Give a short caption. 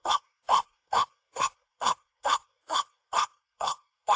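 White-breasted waterhen calling.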